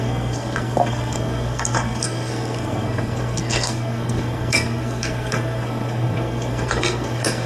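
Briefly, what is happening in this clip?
Chewing and mouth sounds of someone eating, with a handful of sharp scattered clicks of a metal fork against a plate, over a steady low hum.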